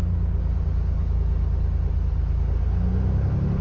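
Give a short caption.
Piper Turbo Arrow's turbocharged six-cylinder engine and propeller heard from inside the cabin as power is brought up for the takeoff roll.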